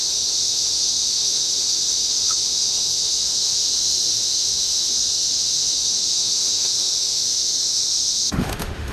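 Steady high-pitched chorus of insects chirring without a break. Near the end it cuts off abruptly, and louder knocks and a low rumble take over.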